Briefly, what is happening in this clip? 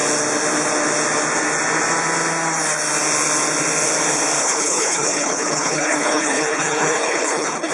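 Several two-stroke racing kart engines buzzing around a circuit, their pitch rising and falling as the karts accelerate out of the corners and lift off.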